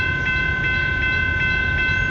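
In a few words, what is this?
train horn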